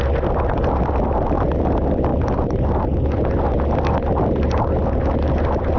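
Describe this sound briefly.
Boat engine running steadily under way, with wind buffeting the microphone and scattered short knocks.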